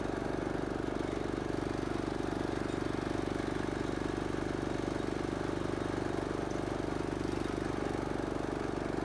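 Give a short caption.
Riding lawn mower's small single engine running steadily while the mower is driven, with no cutting deck fitted.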